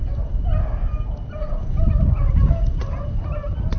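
A pack of beagles baying on a rabbit's scent: many short, repeated barks overlapping one another, over a steady low rumble, with two sharp clicks near the end.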